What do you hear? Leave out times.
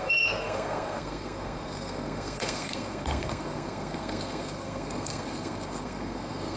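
LMB SEALmatic M blood-bag tube sealer sealing plastic tubing.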